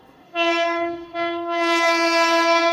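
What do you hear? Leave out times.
Electric local train's horn sounding a series of blasts, six short-to-medium ones.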